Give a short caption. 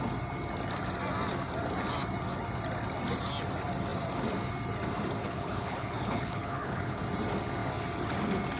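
Motorboat engine running steadily, a constant whine over a low hum, with faint distant voices.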